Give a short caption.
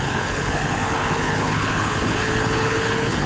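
A prototype race car's engine heard from onboard at speed.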